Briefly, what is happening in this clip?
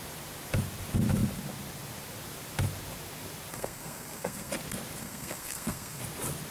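Rabbits scuffling in pellet litter in a plastic cage tray: scattered soft thumps and light rustles as one rabbit mounts and clambers over the other.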